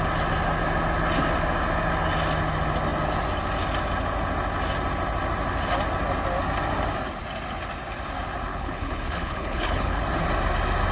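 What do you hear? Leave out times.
Heavy diesel engines running steadily: a dump truck idling while it tips its bed of gravel, with a crawler bulldozer working in the background.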